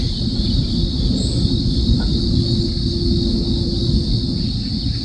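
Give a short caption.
Insects, likely crickets, chirring steadily in a high band over a low rumble.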